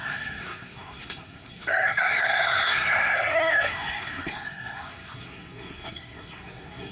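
A rooster crows once, loudly, for about two seconds starting about one and a half seconds in, over fainter clucking and bird calls.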